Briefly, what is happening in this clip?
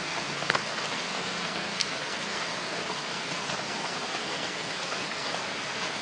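Steady rain falling, with scattered sharp ticks of single drops.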